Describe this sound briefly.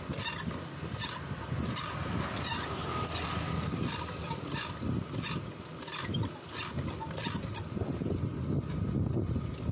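Riding a bicycle, heard from a camera on its handlebar: a steady rumble of tyres and wind with frequent irregular clicks and rattles from the bike, and motorbikes running nearby.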